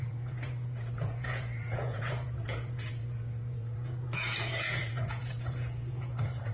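Whisk stirring cake batter in a plastic mixing bowl: a string of light clicks and scrapes against the bowl, with a louder flurry of scraping about four seconds in. A steady low hum runs underneath and stops near the end.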